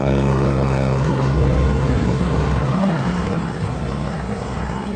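North American SNJ-5 Texan's nine-cylinder Pratt & Whitney R-1340 Wasp radial engine and propeller running hard as the plane climbs out after takeoff, a steady rasping drone that fades from about three and a half seconds in as it flies away.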